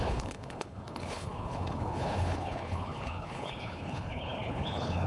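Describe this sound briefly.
A faint siren wailing slowly, its pitch falling, rising.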